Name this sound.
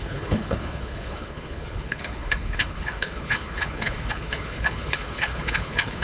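ticking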